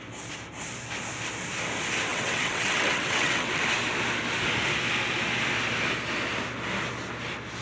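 Water jets of an automatic car wash spraying onto the car, heard from inside the cabin as a hiss that swells from about half a second in, holds loud through the middle and fades near the end as the spray passes over.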